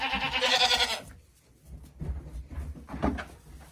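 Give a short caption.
Goats bleating: three long, wavering bleats.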